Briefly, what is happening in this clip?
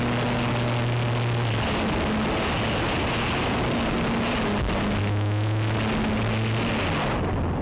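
Electric motor and propeller of a PA Addiction 3D RC plane heard from an onboard camera, buzzing with heavy wind rush.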